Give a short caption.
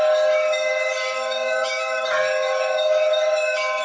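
Bells ringing continuously.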